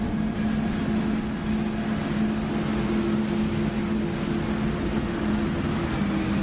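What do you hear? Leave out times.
Motorboat engines running at speed with rushing water and wind noise, a steady engine note under the wash.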